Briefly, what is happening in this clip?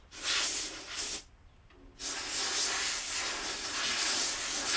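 Compressed-air blow gun on a coiled air hose, hissing in about twenty bursts while blowing dust out of a desktop computer case.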